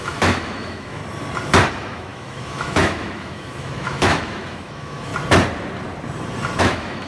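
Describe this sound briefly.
Hydraulic open-die forging hammer, converted from an old steam-pneumatic hammer, striking a red-hot flange blank.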